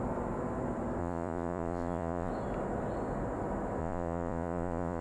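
Steady outdoor background noise: a low, even rumble with no distinct events.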